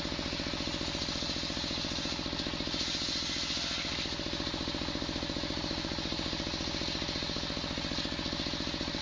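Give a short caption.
Engine-driven table circular saw ripping coconut wood: the engine runs steadily throughout, while the blade's high cutting hiss rises and falls over several passes of the plank through the blade.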